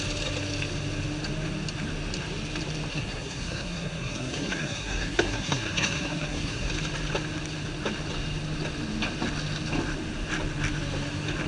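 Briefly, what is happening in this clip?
Komatsu 350 excavator's diesel engine running at a steady pitch, heard from inside the cab while the machine digs. Scattered knocks and clicks ride over it.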